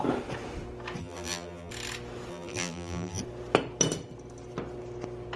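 Metal hand tools clinking, knocking and scraping during work under a car, with a few sharp knocks, the loudest a little past the middle. A steady low hum runs underneath.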